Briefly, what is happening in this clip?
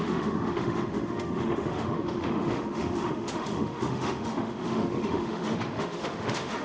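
A high-power blower drives wind of about 60 mph against a trekking pole tent, heard from inside: a loud, steady rush of air over a low mechanical hum.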